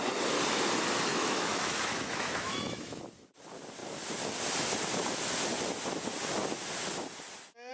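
Breaking sea surf crashing and splashing, loud and rushing. It cuts off suddenly about three and a half seconds in and is followed by water rushing over rocks in a shallow stream.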